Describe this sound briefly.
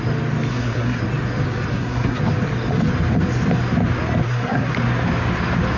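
Steady low background hum, like distant traffic.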